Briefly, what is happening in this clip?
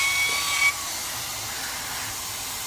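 Small clicks of hoses and fittings being handled.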